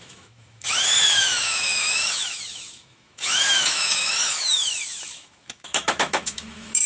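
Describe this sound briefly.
Corded electric drill boring into the wooden frame of a table.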